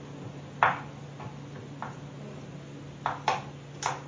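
About six faint, irregular metallic clicks from setting the tension of a Husqvarna 135 Mark II's saw chain: the chain being lifted and let back onto the guide bar while the tensioning screw is turned with the combination wrench.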